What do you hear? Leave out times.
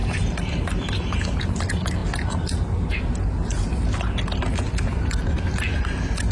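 Golden snub-nosed monkey biting and chewing a piece of raw vegetable.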